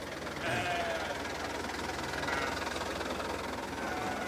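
Goats and sheep bleating a few times over distant crowd chatter and a low steady rumble.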